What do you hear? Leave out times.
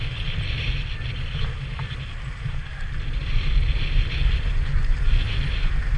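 Skis sliding and scraping over packed snow, a steady hiss that swells and fades a few times, under a low rumble of wind buffeting the microphone as the skier moves.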